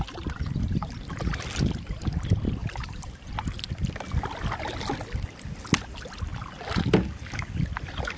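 Double-bladed kayak paddle dipping and splashing in calm river water, stroke after stroke, with wind buffeting the microphone and a couple of sharp clicks about five and a half and six and a half seconds in.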